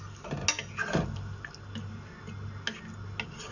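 A cooking spoon stirring stock with potatoes in a coated pot, knocking against the pot in a few sharp clicks, the loudest just after the start, over a low steady hum.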